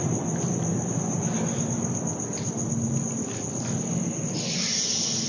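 Crickets chirping in a steady chorus, a continuous high pulsing trill, with a brief hiss about five seconds in.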